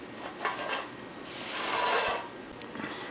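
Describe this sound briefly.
An aluminium beer can knocking, clinking and scraping on a hard floor in a run of short bursts.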